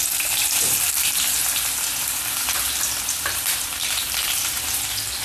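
Chopped onion frying in hot oil with cumin seeds in a steel kadhai: a steady sizzling hiss with scattered small crackles, the onion newly added to the cumin tempering.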